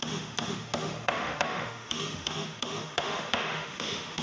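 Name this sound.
hammer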